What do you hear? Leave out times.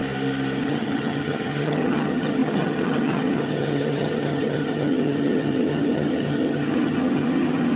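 A 2-inch magnet rotor spinning at high speed on its shaft bearings above its drive coil, giving a steady hum of several tones.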